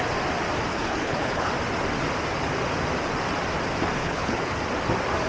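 Steady, loud rushing noise with no rhythm or distinct events.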